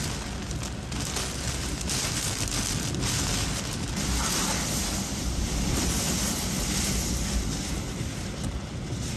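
Category 4 hurricane eyewall wind and driving rain heard from inside a car: a loud, continuous deep rush and rumble that surges in gusts, with rain lashing the windshield.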